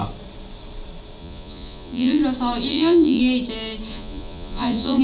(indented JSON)
{
  "title": "Organization of Gimhae Arts and Sports Center, Korea - Speech",
  "date": "2014-12-17 14:22:00",
  "description": "Speech, Artists Forum",
  "latitude": "35.24",
  "longitude": "128.87",
  "altitude": "13",
  "timezone": "Asia/Seoul"
}